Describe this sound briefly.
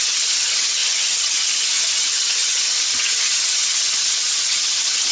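Diced wild boar meat sizzling steadily in a hot frying pan, with a few knocks and scrapes of a spatula as it is stirred.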